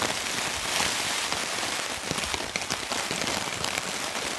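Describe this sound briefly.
Heavy rain falling steadily and pattering on a nylon camping tarp overhead, a dense hiss full of individual drop ticks.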